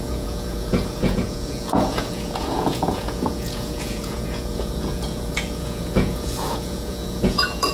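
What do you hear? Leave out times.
A metal spoon and hands clinking and knocking against ceramic bowls during a meal.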